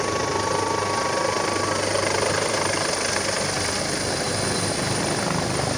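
Helicopter landing close by: its rotor and engines make a loud, steady din, with a steady high whine running through it.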